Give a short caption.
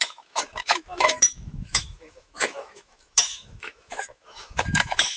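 Steel digging bars and hoes striking stony soil and rock in quick irregular succession, a steady clatter of metallic clinks.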